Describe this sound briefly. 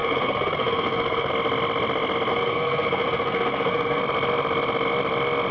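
Engine of the TrueLite ultralight aircraft running steadily.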